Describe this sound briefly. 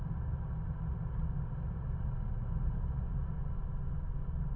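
Ford Bronco's engine running steadily as the truck drives slowly along a dirt trail, picked up by a camera mounted on its hood, mostly as a steady low rumble.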